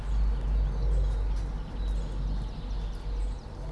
all the mornings of the ... - feb 17 2013 sun
17 February 2013, 09:08